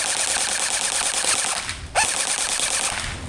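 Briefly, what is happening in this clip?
Battery-powered airsoft AK-74 electric gun firing on full auto, in three bursts of rapid, evenly spaced shots with short pauses between. The third burst is brief.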